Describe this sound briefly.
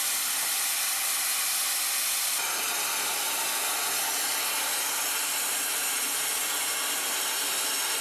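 Large horizontal bandmill's band blade sawing through a big oak log, about 1.4 m thick.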